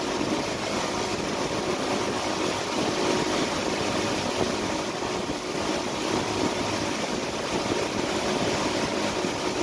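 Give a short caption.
A 2016 Yamaha AR240 twin-engine jet boat running steadily at wake-surf speed, its engine hum over the constant rush of the churning wake.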